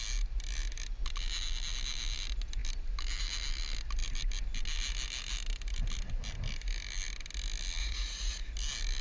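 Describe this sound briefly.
Fishing reel clicking rapidly and continuously under the load of a hooked Samson fish on a bent rod, over a steady low hum.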